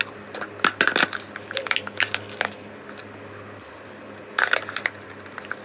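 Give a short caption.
Foil peel-off seal of a potato-chip canister being pulled back, crackling and crinkling in irregular bursts as it is handled, over a faint steady low hum.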